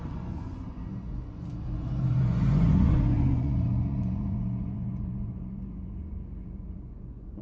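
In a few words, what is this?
car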